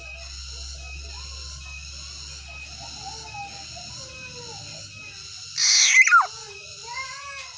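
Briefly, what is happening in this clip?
Caged black-naped oriole calling.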